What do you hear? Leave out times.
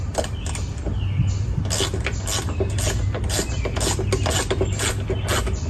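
A hand screwdriver driving screws to mount a bracket on a wooden post.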